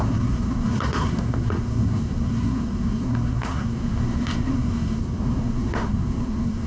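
Scattered light clicks and taps, about six in all, from embroidery floss being sorted and put away into storage bins, over a low steady hum.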